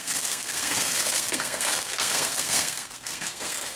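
Clear plastic packaging bag crinkling and rustling in a dense run of small crackles as it is handled open and the packing cubes are pulled out of it.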